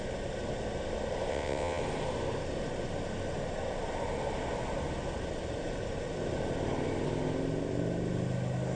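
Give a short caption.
Car driving through city traffic, with steady engine and road noise.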